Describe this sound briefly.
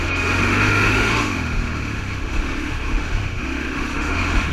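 Suzuki DR-Z400E dirt bike's single-cylinder four-stroke engine being ridden hard.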